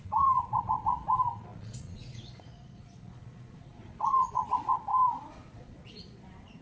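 Male zebra dove (perkutut) cooing: two phrases of quick staccato coos, each lasting about a second, a few seconds apart.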